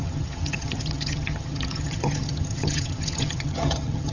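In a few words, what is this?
water pouring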